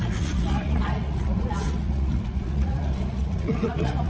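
Steady low rumble of restaurant background noise with faint chatter from other voices, and a brief voice sound near the end.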